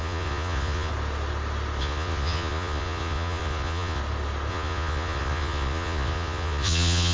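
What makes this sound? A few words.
jackhammer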